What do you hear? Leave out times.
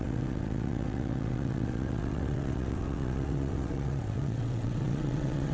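ATV engine running steadily at trail speed, its pitch dipping and rising slightly a few times as the throttle eases and opens.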